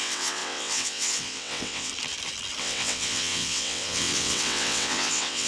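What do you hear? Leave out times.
Mountain bike riding over a dirt and leaf-covered trail.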